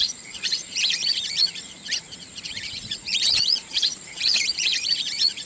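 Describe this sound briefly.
Wild ducks calling.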